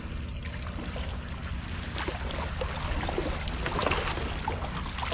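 A hooked searobin splashing at the water's surface as it is reeled in beside the rocks, with splashes coming thickest about three to five seconds in. A steady low rumble runs underneath.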